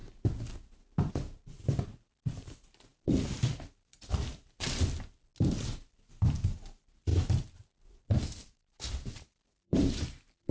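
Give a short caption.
Red high-heeled pumps stepping on a diamond-plate floor and onto French fries and a hamburger, crushing them.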